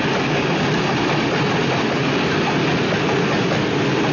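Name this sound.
freight train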